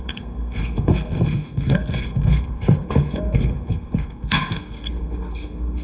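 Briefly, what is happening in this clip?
Kitchen knife slicing a cucumber on a wooden cutting board: crisp cuts and sharp knocks of the blade on the board.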